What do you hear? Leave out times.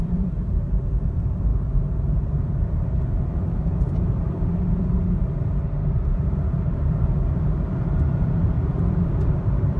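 Chevrolet Cruze's 1.4-litre turbocharged four-cylinder engine under hard acceleration, heard from inside the cabin: the engine note rises in pitch through the gears over loud road and wind rumble.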